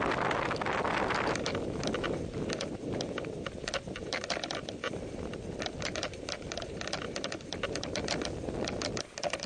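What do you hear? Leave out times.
A mountain bike ridden fast on a dirt road, heard from a bike-mounted camera.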